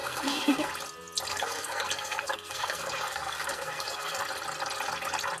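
Water running from a toy sink's faucet and splashing over a plastic toy cucumber as it is washed. The splashing drops away shortly before the end.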